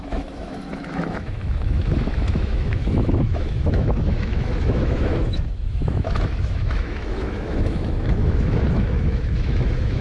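Wind buffeting the microphone of a camera on a downhill mountain bike at speed, over the rush of knobby tyres on a dirt trail and the rattle and knocks of the bike over bumps. The rush gets much louder about a second in as the bike picks up speed, and drops briefly a little past halfway.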